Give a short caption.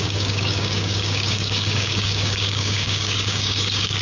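Lamb rib pieces sizzling in hot oil in a frying pan.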